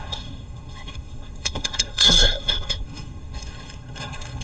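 A few small clicks, then one sharp metallic clink with a short ring about two seconds in, like a small metal part or tool knocked or set down.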